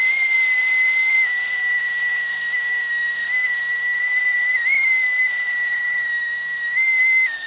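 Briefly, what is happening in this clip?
Whistling tea kettle sounding a steady, high whistle over a hiss of steam.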